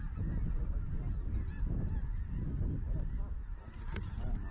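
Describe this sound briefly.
A large flock of geese calling as it sweeps low over the decoys.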